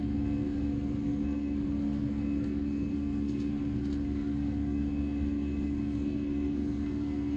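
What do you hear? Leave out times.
Steady jet-engine drone of an Airbus A321 climbing after takeoff, heard inside the cabin: a constant low rumble with a steady hum running through it.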